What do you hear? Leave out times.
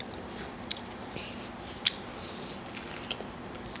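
Close-up eating sounds of a person biting and chewing a Wendy's chicken sandwich: soft, irregular crackles and mouth clicks.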